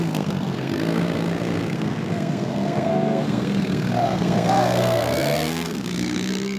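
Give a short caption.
Several 110cc automatic-clutch youth dirt bikes racing, their small engines revving up and down as they accelerate and back off.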